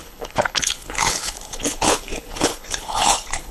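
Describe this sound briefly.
A person biting into and chewing a large round pumpkin biscuit, with many quick crunches and crackles of the crisp baked dough.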